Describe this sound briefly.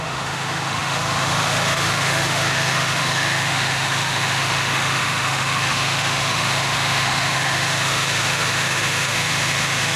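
Daihatsu Hijet's 550cc engine idling steadily.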